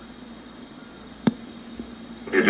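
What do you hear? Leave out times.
Hiss of an old radio broadcast recording during a pause.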